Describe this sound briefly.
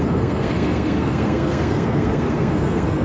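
Overhead crane running as it travels with a load of steel plates.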